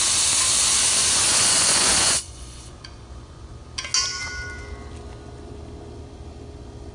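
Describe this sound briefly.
Propane hissing hard out of a 40 lb cylinder's fixed liquid-level vent, opened with a screwdriver while the tank fills, to bleed off air the owner believes is trapped in the tank.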